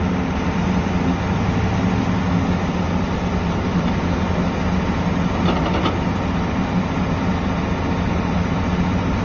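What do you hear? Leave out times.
Volvo EC380DL excavator's six-cylinder diesel engine running steadily under hydraulic load as the boom, stick and bucket are worked, with a few brief clicks and a short hiss.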